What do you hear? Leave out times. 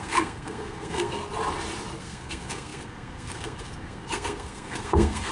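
Gloved hands handling and rubbing the inside of a bare-metal ammunition box: scattered scraping and rubbing noises in two spells.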